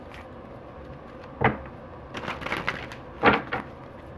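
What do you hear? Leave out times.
A deck of cards shuffled by hand: about a dozen sharp, irregular slaps and flutters as the halves of the deck are split and pushed back together.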